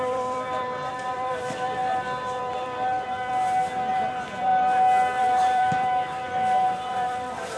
Dalyan Belediyesi, Dalyan/Ortaca/Muğla Province, Turkey - Call to Prayer heard from the market
Call to Prayer heard from the market.
(Recorded w/ AT BP4025 on SD 633)